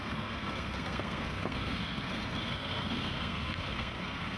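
A Johnson outboard motor running steadily on a small boat, with a couple of faint ticks.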